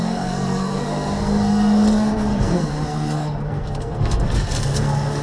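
Rally car engine heard from inside the cabin, pulling with the revs slowly rising, then dropping sharply about three seconds in and running steady. Sharp clicks and knocks come through in the second half.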